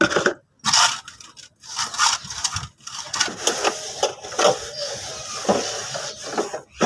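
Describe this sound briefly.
A stainless steel two-burner gas stove being washed by hand: a series of separate metal clanks and knocks as it is handled.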